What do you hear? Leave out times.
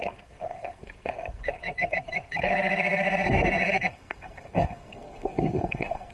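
Underwater metal-detecting pinpointer giving its buzzing alert tone over a target in the sand.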